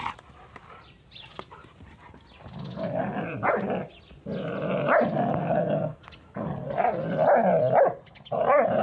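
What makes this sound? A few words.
dog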